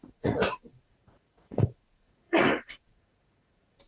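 A person clearing their throat in two short bursts, with a brief knock between them, heard through a video-call audio feed that drops to dead silence in between.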